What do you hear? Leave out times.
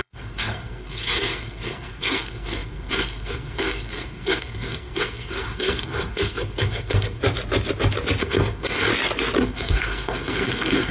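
Hands kneading, pressing and pulling slime: wet, sticky crackles, pops and tearing sounds in irregular bursts.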